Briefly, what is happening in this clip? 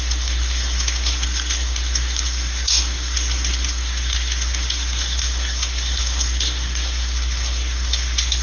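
Computer keyboard being typed on: scattered light key clicks.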